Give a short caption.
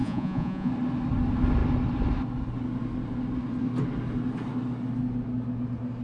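Camp Chef pellet grill running as it heats up: a steady hum from its fan and fire pot over a low rumbling noise, with a few faint clicks.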